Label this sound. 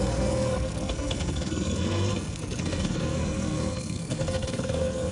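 tricycle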